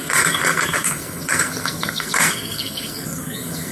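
A quick series of sharp clicks and ticks from handling at the fly-tying vise, the loudest about two and a half seconds in. Small birds chirp faintly in the background, a run of repeated chirps near the end.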